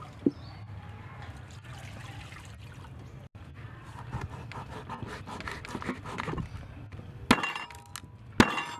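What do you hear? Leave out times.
A cleaver scraping the scales off a dried salted fish on a wooden chopping board, in repeated dry, crackling strokes with clinks of the blade.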